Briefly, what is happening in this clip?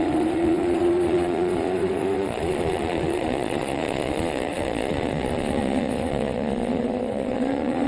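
Dwarf race car's motorcycle engine at racing speed, heard from the car's roof. Its pitch climbs steadily down each straight.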